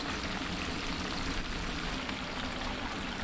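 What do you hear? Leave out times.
A steady, fairly loud rushing hiss.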